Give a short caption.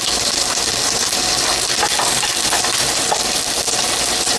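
An egg and a roasted bell pepper ring frying in olive oil in a pan: a steady high sizzle with frequent, irregular sharp pops and crackles.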